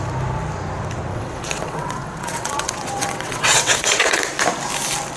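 Plastic wrapping and brown paper packaging being handled and pulled open by hand, crinkling and crackling, loudest in a burst about three and a half seconds in.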